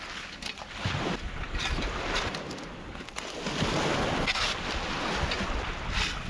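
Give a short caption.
Wind on the microphone and small lake waves washing on the shore, with a metal shovel scraping and crunching into gravelly sand and campfire coals several times as they are shovelled over buried food.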